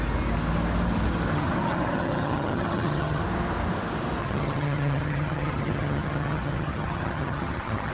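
Road traffic: cars driving past on a busy multi-lane street, engine and tyre noise rising and falling, loudest about two seconds in and again near five seconds.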